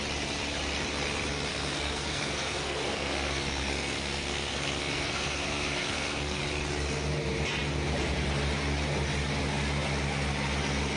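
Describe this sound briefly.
Diesel engines of an Eicher 557 and a Swaraj 855 tractor running hard under load as the coupled tractors pull against each other in a tug-of-war.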